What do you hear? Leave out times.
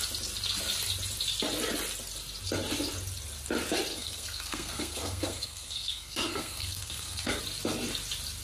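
Pork frying in oil in a steel wok, a steady sizzle.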